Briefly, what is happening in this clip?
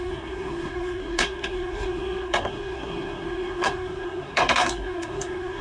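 Forks and spoons clicking and scraping on plates as people eat noodles: scattered sharp clicks.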